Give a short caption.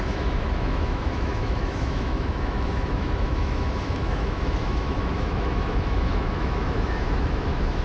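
Steady low rumble of the ferry Etretat's engines as she comes in to berth.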